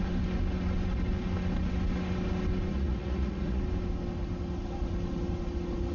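A boat's engine running at a steady pitch, with wind rumbling on the microphone.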